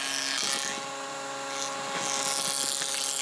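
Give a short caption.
Combination jointer-planer running with a steady motor hum, its cutter head shaving boards fed across it: a hissing cutting noise that rises and falls as the wood passes over, with a few sharp clicks.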